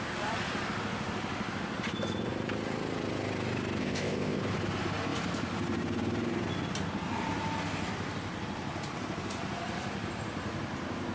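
Street traffic, with a vehicle passing that grows louder over a few seconds, peaks about six seconds in, then fades back to a steady traffic hum. A few short, light clicks are heard now and then.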